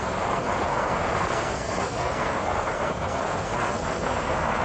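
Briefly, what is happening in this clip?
Wind buffeting the microphone: a steady rushing noise with no breaks.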